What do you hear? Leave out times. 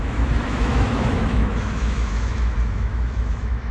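Wind buffeting the microphone, with a car passing on the road.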